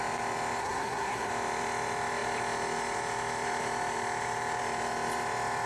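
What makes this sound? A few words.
stand mixer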